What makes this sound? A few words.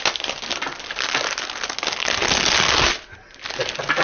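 plastic bag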